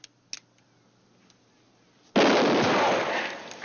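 A few sharp clicks, then a single loud handgun shot about two and a half seconds in, ringing out and fading over about a second.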